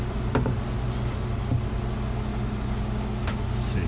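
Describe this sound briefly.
Occasional clicks and taps of a knife against a cutting board and plate as cut chicken thighs are moved onto a plate of rice, over a steady low machine hum.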